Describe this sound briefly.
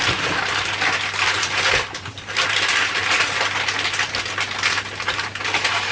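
Plastic bags and meat packaging crinkling and rustling as they are handled, with many quick crackles and clicks. A steady low hum runs underneath.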